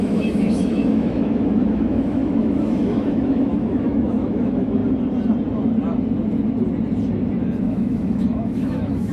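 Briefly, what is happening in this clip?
Metro train car running between stations, heard from inside the car.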